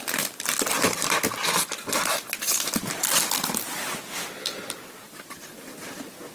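Foil trading-card pack wrapper crinkling and tearing as it is pulled open, dense crackling for about four seconds, then only faint handling of the cards.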